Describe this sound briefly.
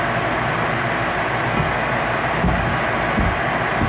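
Sandblasting cabinet.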